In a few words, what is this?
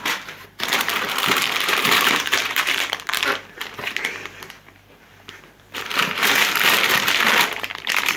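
plastic packet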